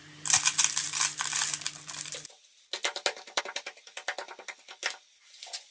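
Plastic spoon stirring thick yogurt with chopped vegetables in a plastic bowl: a run of wet squelching and scraping clicks, stronger for the first two seconds, then fainter and scattered.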